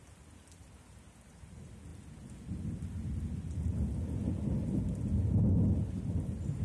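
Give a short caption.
Steady hiss of heavy rain.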